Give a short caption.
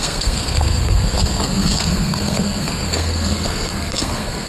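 Footsteps walking on a dirt path littered with dry leaves and twigs, with scattered light crackles and snaps.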